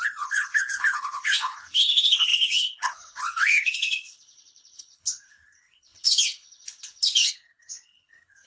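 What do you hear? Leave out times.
White-rumped shama (murai batu) singing.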